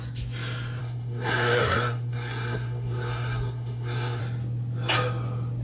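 A man breathing hard between exercise sets, several audible breaths in and out, over a steady low hum. There is a short sharp sound about four and a half seconds in.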